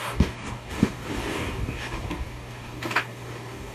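A few short, light knocks from objects being handled, about half a second in, about a second in and again after three seconds, over a steady low hum.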